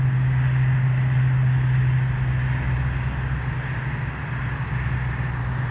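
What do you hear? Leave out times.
PZL M28 twin-turboprop of the Polish Air Force at take-off power, rolling and lifting off.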